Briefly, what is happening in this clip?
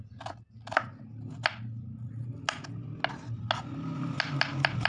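Kitchen knife chopping a red onion on a wooden cutting board, the blade knocking on the wood.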